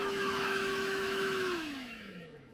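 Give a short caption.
Milwaukee M12 Fuel brushless wet/dry vacuum running with a steady hum and rush of air as its nozzle sucks debris off a floor mat.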